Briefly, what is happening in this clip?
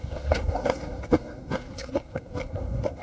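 Irregular light clicks and rustles: a puppy padding away over dry fallen leaves while chopsticks tap on a plate.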